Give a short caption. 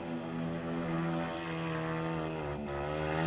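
Speedway bikes' single-cylinder 500 cc methanol engines running hard around the shale track.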